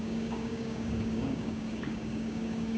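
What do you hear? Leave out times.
Steady low mechanical hum from kitchen equipment.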